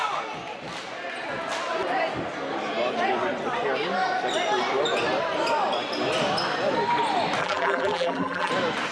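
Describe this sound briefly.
A basketball being dribbled and bouncing on a hardwood gym floor during game play, with many voices echoing in the large gymnasium.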